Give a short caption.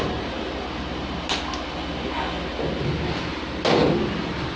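A few short plastic knocks and clunks as a washing machine's water inlet hose and its plastic fitting are handled against the machine's plastic body. There are three knocks.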